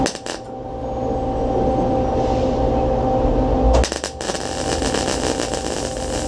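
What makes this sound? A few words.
MIG welder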